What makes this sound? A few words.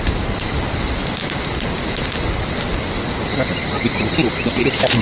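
insects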